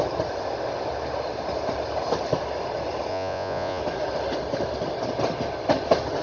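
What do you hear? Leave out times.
Clickety-clack of a passenger train's wheels over the rail joints, heard from inside the carriage over a steady running rumble.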